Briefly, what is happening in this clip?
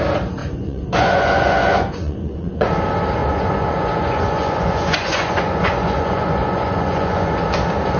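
Epson ET-15000 inkjet printer working through an alignment print.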